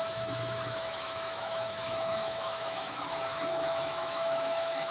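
Handheld electric paint sprayer running steadily while spraying a wall: an even motor whine with a steady high tone over a hiss.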